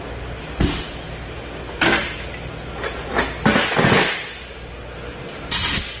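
Metal tools and parts being handled during brake work: a series of short knocks and clatters, then a brief, louder burst of noise about five and a half seconds in.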